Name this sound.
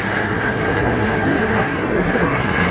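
passenger train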